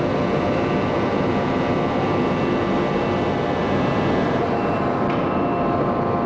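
1250-ton open-die hydraulic forging press running: a loud, steady machinery drone with several steady whining tones over it and no distinct strokes or impacts.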